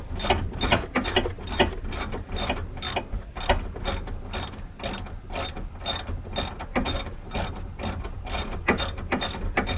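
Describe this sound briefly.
Hand socket ratchet clicking as a bolt on the transmission mount bracket is worked loose.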